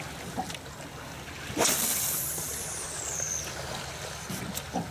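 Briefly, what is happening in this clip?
Wind and light water noise around a fishing boat on the river.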